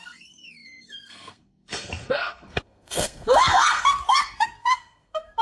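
A drawn-out, wavering whine, "eauweeeeh", that rises and then falls in pitch. It is followed by a run of loud, short shrieks, about eight of them in quick succession.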